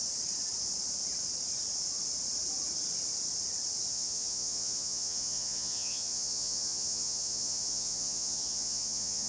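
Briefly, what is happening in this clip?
Steady high-pitched drone of an insect chorus.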